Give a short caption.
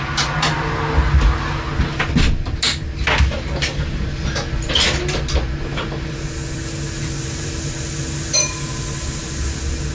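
Inside the cab of a diesel multiple unit under way.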